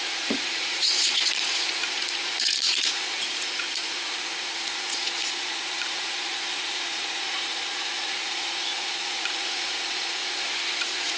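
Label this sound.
stamping plate scraper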